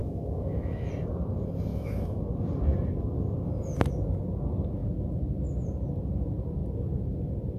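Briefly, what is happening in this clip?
Steady low outdoor background rumble.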